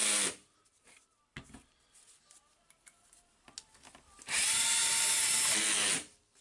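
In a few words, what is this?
cordless drill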